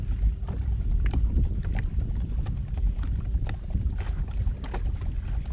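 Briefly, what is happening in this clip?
Wind rumbling on the microphone and water lapping on a bass boat's hull.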